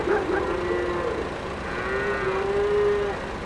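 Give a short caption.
Cattle mooing, a string of separate calls from several cows, some overlapping.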